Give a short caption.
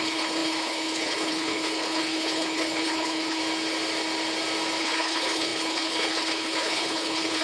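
A 250-watt NutriBullet blender motor running steadily at one constant pitch, a loud whine over a rushing hiss, as it blends frozen bananas, frozen blueberries and almond milk. The bananas have not thawed enough to blend easily.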